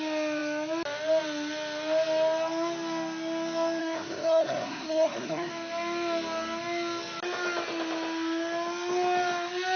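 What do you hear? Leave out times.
Cordless Makita finishing (sheet) sander running over a solid wood tabletop: a steady motor hum that wobbles slightly in pitch as it is pushed across the surface.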